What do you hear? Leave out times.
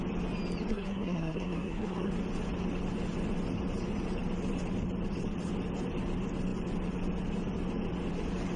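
Steady hiss with a low hum from an RS-25 rocket engine test stand during the automatic start sequence, before ignition.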